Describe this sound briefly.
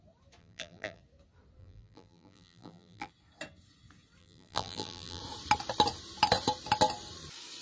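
Scattered clicks and scrapes of metal utensils and pots.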